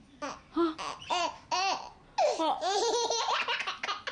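Baby boy laughing: a run of short, quick giggles about a third of a second apart, then a longer peal of laughter from about halfway through.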